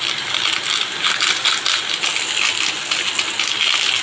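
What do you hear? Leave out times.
Chopped onion and tomato frying in oil in a kadai.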